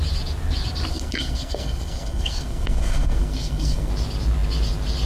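Marker pen writing on a whiteboard: a string of short scratchy strokes as a word is written out, with a sharp click about two and a half seconds in, over a low steady hum.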